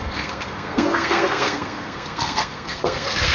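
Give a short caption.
Water poured from a plastic dipper into an aluminium basin of sea mushrooms, splashing in about three separate pours, with a brief knock between them.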